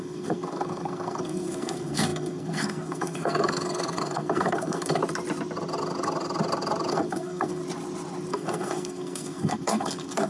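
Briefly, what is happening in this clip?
Scattered clicks, knocks and light metallic clinks of tools and the camera being handled, over a steady low hum.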